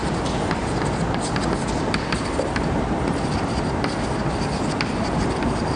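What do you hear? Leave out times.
Chalk writing on a blackboard: a run of irregular quick taps and short scratchy strokes as the chalk moves across the board, over steady background noise.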